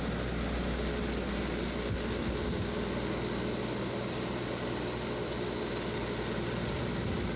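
Steady machine-like whir with a low hum underneath, unchanging throughout, with one faint tap about one and a half seconds in.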